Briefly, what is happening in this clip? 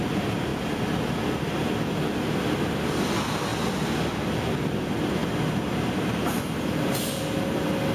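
Steady, loud din of industrial machinery on a leather-processing line.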